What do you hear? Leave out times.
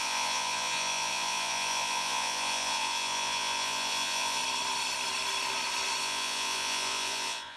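Handheld power saw with a cutting disc cutting stone hearth slabs.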